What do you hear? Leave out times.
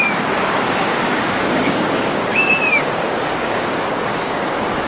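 Steady wash of ocean surf, with short, high whistled calls of Black Oystercatchers scattered through it, several coming in quick pairs.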